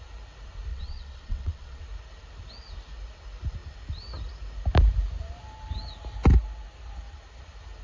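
A short, high chirp repeats about every second and a half over a low rumble. Two loud, sharp knocks come a second and a half apart, past the middle.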